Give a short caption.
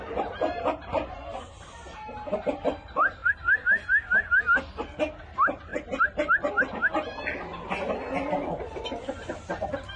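Shamo chickens clucking in a pen.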